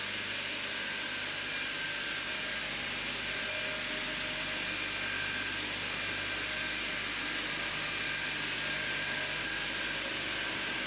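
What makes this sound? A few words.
cross-cut saw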